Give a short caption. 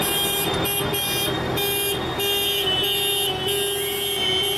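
Tractor engines running as the tractors pass slowly, with horns honking repeatedly in long steady blasts at several different pitches.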